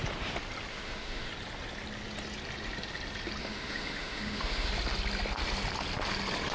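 Small woodland stream flowing steadily, with a few footsteps on the trail in the second half.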